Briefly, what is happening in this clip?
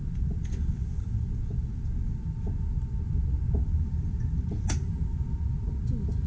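Steady low rumble inside a high-speed train's passenger cabin as the train pulls away from the station.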